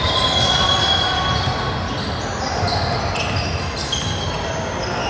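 Basketball being dribbled on a gym court amid steady court noise, with a brief sharp high-pitched tone at the very start.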